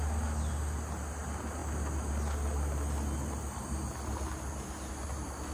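Steady high-pitched chorus of insects over a constant low rumble.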